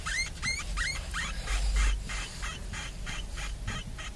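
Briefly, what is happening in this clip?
A litter of Djungarian hamster pups squeaking in the nest.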